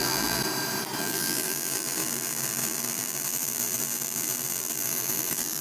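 Steady faint hiss, brighter and stronger in its upper range from about a second in until shortly before the end, with a faint click just before it strengthens.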